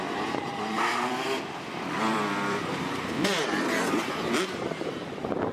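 Several small motorcycle and moped engines revving, their pitch rising and falling in repeated quick blips, with a few sharp revs near the middle and end.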